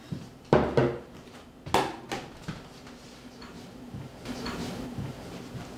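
A ceramic mug set down on a wooden table with a sharp knock about half a second in, followed by a couple more knocks and small clinks of kitchen handling, over a faint steady room hum.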